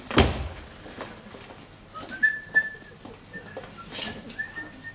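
A person whistling a tune, starting about two seconds in and still going at the end. A single thump comes just before, near the start.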